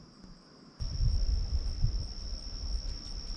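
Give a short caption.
Crickets trilling in one steady, unbroken high note.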